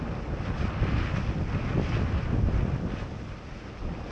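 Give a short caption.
Wind buffeting the microphone of an action camera on a moving car, a rough low rumble, over the steady hiss of tyres on the wet road.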